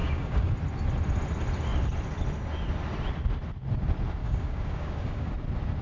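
DAF concrete mixer truck's diesel engine running steadily, with birds chirping now and then.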